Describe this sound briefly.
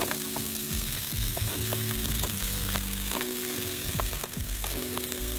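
Sliced meat sizzling as it fries in a ridged grill pan on a portable gas stove, with scattered light clicks of metal chopsticks against the pan as the pieces are turned and lifted out.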